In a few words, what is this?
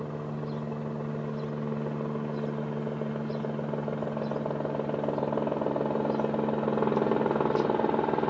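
helicopter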